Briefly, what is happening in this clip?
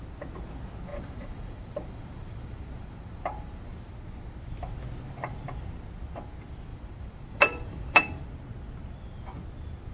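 Scattered metallic clinks and knocks from hand work on a pickup's front brake and hub.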